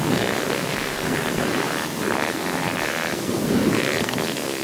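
Motocross dirt bikes racing on the track, several engines heard at once, their pitch rising and falling as riders open and close the throttle, with one swell loudest nearly four seconds in.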